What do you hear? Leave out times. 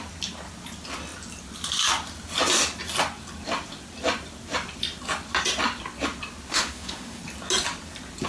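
Close-up eating sounds: a person chewing crisp fresh lettuce and spicy snail salad, with wet mouth sounds and irregular sharp clicks and crackles.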